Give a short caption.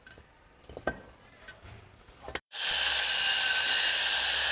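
Handheld electric circular saw cutting into a lightweight AAC block wall.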